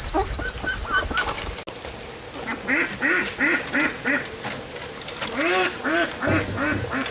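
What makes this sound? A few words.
duck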